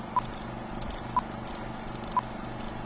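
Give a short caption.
Film projector running with a fast rhythmic clatter under a film-leader countdown.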